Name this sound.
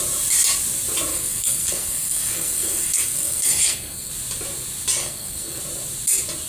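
stirring pan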